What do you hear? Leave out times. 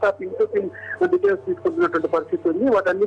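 Speech only: one voice talking continuously, in the manner of a news report.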